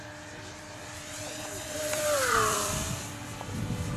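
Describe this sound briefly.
Electric motor and propeller of a HobbyKing Moray mini pylon racer running on a 4-cell LiPo, making a high-speed fly-by. Its steady whine grows louder.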